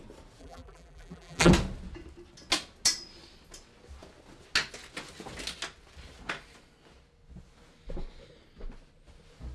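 A wooden bedroom door shut with a heavy thud about one and a half seconds in. Then come several sharp knocks and clicks as a jacket is hung on the door, and a longer rustle near the end.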